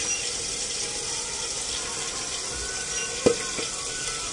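Pangasius fish pieces frying in hot oil in a covered pan on a gas stove: a steady sizzle, with one sharp click a little past halfway.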